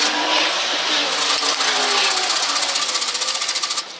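Stainless steel wire brush scrubbed quickly over an aluminum tube joint, a rapid, steady scratching that pauses briefly near the end. It is cleaning the oxides off the ground-out weld before welding.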